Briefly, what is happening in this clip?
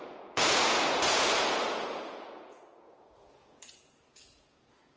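M18 9 mm pistol shots in an indoor range.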